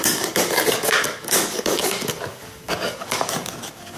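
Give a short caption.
Thin plastic water bottle being cut with a small pocket knife: the blade punctures and saws through the wall with quick, irregular crackling clicks and crinkles, in bursts with short pauses.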